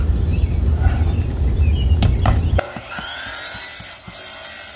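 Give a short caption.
Hammer driving nails through the nailing flange of vinyl siding, in several quick runs of sharp strikes.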